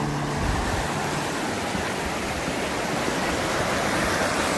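Fast-flowing mountain river rushing over rocks, a steady, even roar of water.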